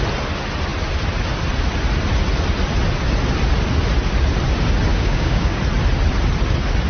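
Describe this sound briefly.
Large waterfall: a steady, loud rush of falling water with a deep low rumble underneath.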